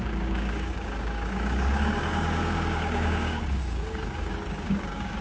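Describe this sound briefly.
Tata 407 tow truck's diesel engine running at low revs as the truck pulls away slowly, towing a wrecked car.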